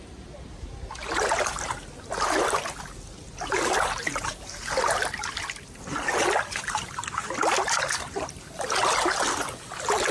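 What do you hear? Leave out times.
Swimming strokes in lake water.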